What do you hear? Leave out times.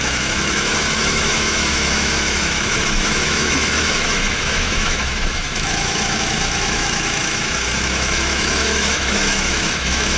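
Go-kart's small petrol engine running hard as the kart laps, its note rising and falling through the corners.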